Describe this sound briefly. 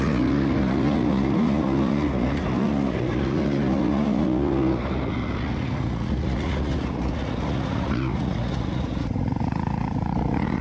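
Kawasaki dirt bike engine heard up close from on the bike, revving up and down again and again as it is ridden along a dirt trail.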